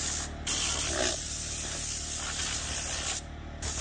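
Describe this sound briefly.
Bursts of hissing spray from a hand-held detailing tool, switched on and off repeatedly while cleaning a car's interior, over a steady engine hum.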